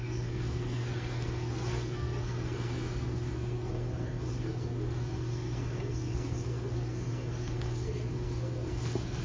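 A steady low machine hum, such as from a fan or appliance, with a few faint soft rustles and a small tick about eight and a half seconds in.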